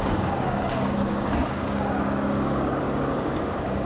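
Yamaha Factor 150's single-cylinder engine running at low, steady revs as the motorcycle rolls slowly, with a noise haze of wind and road under it.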